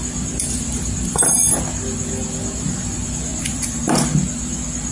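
Metal knitting needles clicking and clinking against each other, with a handful of short, sharp clicks, the loudest about one and a half seconds in and again near four seconds. A steady faint hum lies underneath.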